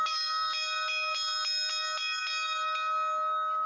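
A newly consecrated church bell struck by hand in quick succession, about three strokes a second, in its first ringing. The strokes stop a little after three seconds in and the bell's tone rings on.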